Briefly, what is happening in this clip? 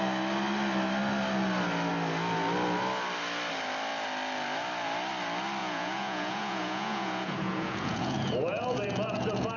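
Supercharged engine of a two-wheel-drive pulling truck running hard under load as it drags a weight sled, first at a steady high pitch.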